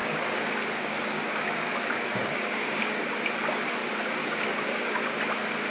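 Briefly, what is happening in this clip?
Steady trickle and splash of water circulating in a reef aquarium frag tank, with a few faint clicks.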